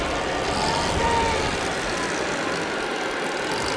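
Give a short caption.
Stark Varg electric dirt bike's motor whining, rising and falling in pitch a few times, over a continuous rush of wind and rumble.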